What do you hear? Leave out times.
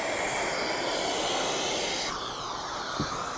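A Festool CT 36 dust extractor runs with a steady rushing hiss of air through its hose.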